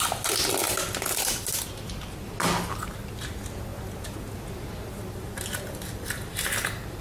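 Thin plastic seal band crinkling and tearing as it is peeled off a plastic surprise-egg capsule, then a single sharp click about two and a half seconds in as the capsule's two halves snap apart. Faint rustling of the paper wrapping inside follows.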